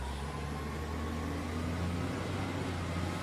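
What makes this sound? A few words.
truck engine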